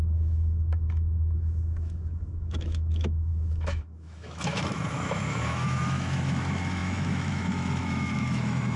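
Small Honda four-stroke outboard on an inflatable dinghy being started: a few sharp clicks and knocks over a steady low rumble, then about halfway through it catches and runs steadily, cutting off suddenly near the end.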